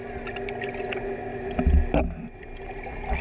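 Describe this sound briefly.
Pool water heard by a camera going under the surface.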